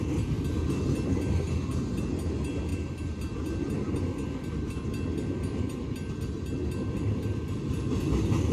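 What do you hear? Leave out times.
Freight train rolling through a grade crossing, its wheels and cars rumbling steadily.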